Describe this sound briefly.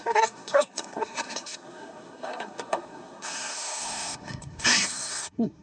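Cordless drill/driver with a socket bit running in short bursts on a fastener in a thin aluminium underbody shield, with clicks and brief squeaks of metal on metal.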